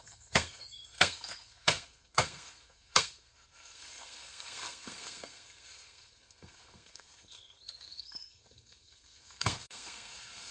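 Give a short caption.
Dry bamboo-forest litter crunching and snapping underfoot and under hand: irregular sharp cracks of dry twigs and bamboo canes over a rustle of leaves.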